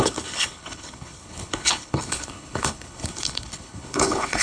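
Trading cards and a binder's plastic pocket pages being handled: faint, scattered clicks and plastic rustles as cards are moved and slid into the sleeves.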